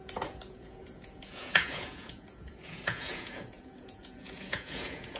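Knife cutting a ripe peach on a plastic cutting board: about four sharp knocks of the blade on the board, the loudest about one and a half seconds in, with short wet tearing sounds of the flesh after them.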